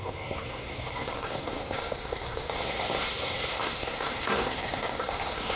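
Water bubbling in a glass bottle water pipe as smoke is drawn through it, growing louder to a peak about three to four seconds in, then stopping. A single short sharp sound follows about four and a half seconds in.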